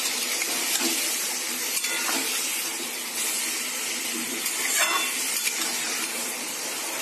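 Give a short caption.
Marinated chicken sizzling steadily in hot oil in a kadhai, with a few light knocks of a spoon against the pan as it is stirred.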